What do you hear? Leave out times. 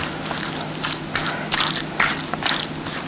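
Hands mixing pieces of raw pollock fillet with starch in a plastic bowl: soft, irregular wet squelches and clicks as the sticky fish pieces are turned over and pressed together.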